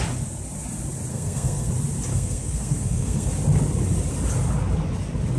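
Humphries belt manlift running in its shaft: a steady low rumble with a high hiss over it, and a few faint clicks.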